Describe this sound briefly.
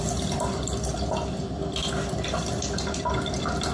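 Bathroom tap running steadily into a sink while hands splash water onto a face.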